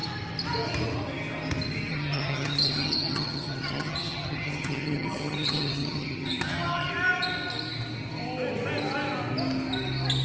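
A basketball bouncing on a wooden sports-hall floor in repeated sharp knocks, with players' voices calling out across the echoing hall over a steady low hum.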